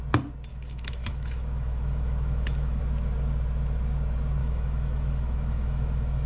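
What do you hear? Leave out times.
A steel pin and a steel brake caliper bracket knocking and clicking on an anvil as the pin is worked into the bracket's hole, which hammering has distorted so the pin won't quite fit.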